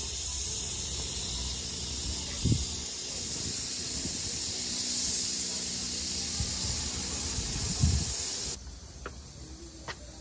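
Steady outdoor hiss over a low rumble, with two brief low thumps, typical of wind on a handheld microphone. It cuts off abruptly about eight seconds in, leaving quieter ambience with a few faint clicks.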